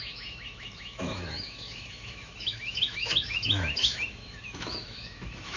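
A small songbird singing, a string of quick down-slurred chirps repeating throughout, with a few soft knocks and rustles of handling about a second in and again near four seconds.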